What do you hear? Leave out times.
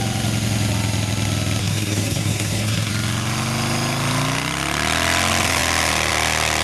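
Large chainsaw running at full throttle, cutting discs off a thick log. The engine note holds steady.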